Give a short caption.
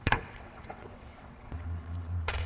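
Light clicks and knocks of a screwdriver and small distributor parts being handled and set down on a workbench.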